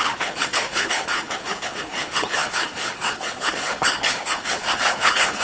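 Colored pencils scribbling on paper: quick back-and-forth coloring strokes, several a second.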